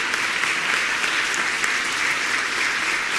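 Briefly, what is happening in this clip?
Audience applauding steadily in a concert hall after a performance.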